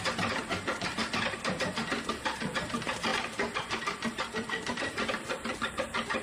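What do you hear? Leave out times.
Hooves of a springbok herd clattering on stony ground: a dense, rapid run of sharp clicks and knocks that keeps going without a break.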